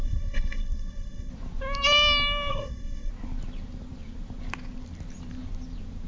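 Tabby cat meowing: one long, level-pitched meow about two seconds in, lasting about a second.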